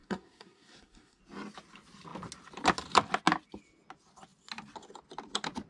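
Hard plastic air-intake parts and hose connectors in a Toyota GR Yaris engine bay being handled and pressed into place: a run of sharp clicks and knocks, loudest about two and a half to three and a half seconds in, with more quick clicks near the end.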